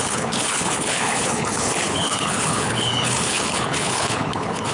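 Dry, charred corn husks rustling and crackling, with scattered light knocks, as husk-on ears of corn are handled and turned on a smoker grill's metal grate.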